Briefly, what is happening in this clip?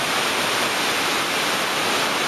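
Steady roar of Iguazu Falls and the churning whitewater below it, a constant rushing noise without letup.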